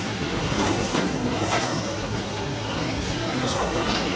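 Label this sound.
freight train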